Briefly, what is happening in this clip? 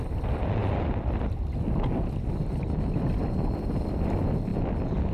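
Strong wind buffeting the microphone on open, rough sea from a fishing kayak, a steady low rumble without a break.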